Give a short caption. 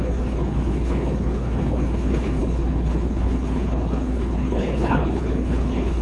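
People talking in the background over a steady low rumble with a constant machine-like hum.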